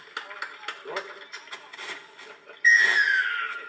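A referee's whistle blown once, sudden and loud nearly three seconds in, its pitch sliding down as it fades over about a second, signalling a try. Before it, faint shouts from players and scattered clicks.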